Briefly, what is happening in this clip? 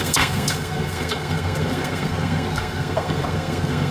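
A steady low hum from a kitchen appliance.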